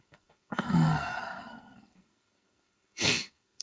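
A man's sigh: a voiced exhale about a second in that fades out within under a second, followed by a short breath in just before he speaks again.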